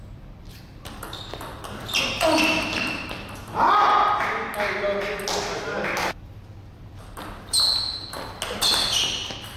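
Table tennis ball being struck back and forth in a rally, a series of short sharp clicks off the bats and table.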